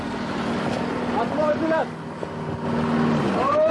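A car's engine running steadily, with a voice calling out twice in long rising-and-falling notes, the second one louder, near the end.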